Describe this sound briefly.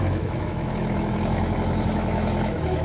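Backhoe loader's diesel engine running and revving up and down as the machine works.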